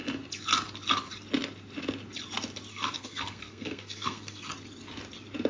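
Clear ice cubes being chewed and crunched between the teeth: a steady run of short, crisp crunches, about two or three a second.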